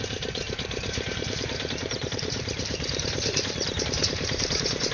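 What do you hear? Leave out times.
A small engine running steadily with a rapid, even chug.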